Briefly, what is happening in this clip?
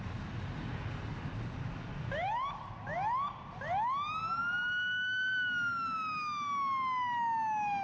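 Fire engine running with a low rumble.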